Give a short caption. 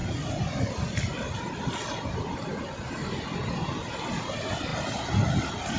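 Small sea waves washing in on a flat sandy beach: a steady noisy rush of surf, with wind rumbling unevenly on the microphone.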